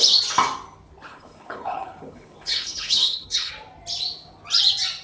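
House sparrows chirping: clusters of quick, high chirps come in bursts with short gaps between them.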